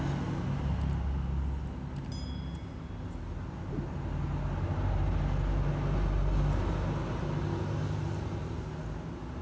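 Low rumble of passing road traffic, swelling to its loudest about two-thirds of the way through, with a few faint clicks and short high chirps a little before the middle.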